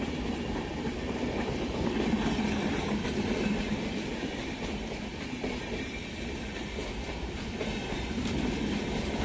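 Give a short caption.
Express passenger train of LHB coaches behind a WAP7 electric locomotive running through at speed: a steady rumble of wheels on the rails with clickety-clack over the rail joints.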